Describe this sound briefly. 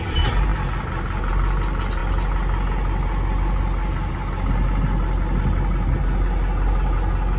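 GMC Topkick fire truck's Caterpillar diesel engine.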